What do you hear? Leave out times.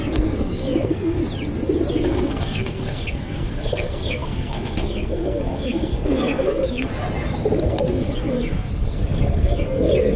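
Several domestic pigeons cooing, a low wavering warble that never stops, with quick high chirps repeating above it.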